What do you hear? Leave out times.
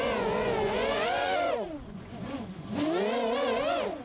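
Racing quadcopter's motors and propellers whining, the pitch rising and falling quickly with the throttle.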